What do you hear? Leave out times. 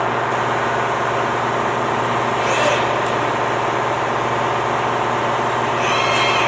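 Industrial painting robot and part shuttle running in a spray booth.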